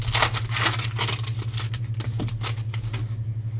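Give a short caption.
Foil wrapper of a baseball card pack crinkling and being torn open by hand.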